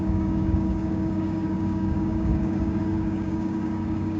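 Engine of a Marine Travelift boat hoist running steadily as it holds and lowers a boat in its slings, a low hum with a few held steady tones.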